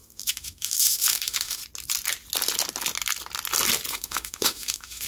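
Foil wrapper of a Pokémon trading-card booster pack crinkling and tearing as it is ripped open by hand, a run of irregular crackles.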